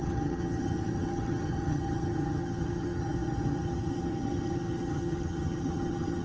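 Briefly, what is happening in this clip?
Steady jet cabin noise inside a Boeing 737-700: a low rumble of airflow and CFM56-7B engines with a constant humming tone over it.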